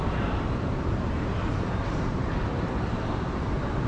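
Steady low rumble of a moving walkway running underfoot.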